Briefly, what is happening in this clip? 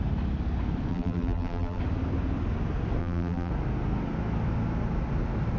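Steady city street traffic noise, a dense mix of vehicle engines and road noise with no single event standing out.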